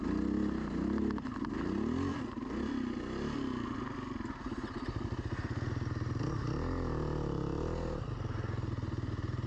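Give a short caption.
Enduro motorcycle engine, an HM Locusta, revving up and down over and over as it is ridden slowly over rough trail terrain, with the throttle opened in short bursts several times.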